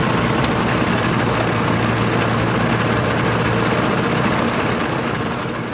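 Rans ultralight's engine and propeller running steadily, heard from inside the cockpit; the drone fades out near the end.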